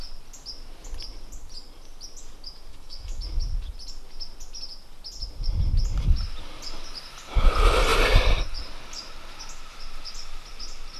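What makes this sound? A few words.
insect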